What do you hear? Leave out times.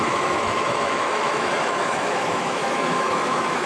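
Hand-held hair dryer running steadily, a constant rush of air with a faint steady whine, as it blow-dries hair straight.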